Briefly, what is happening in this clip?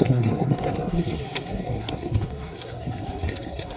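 Scuba diver breathing through a regulator underwater: a short hiss on each breath in.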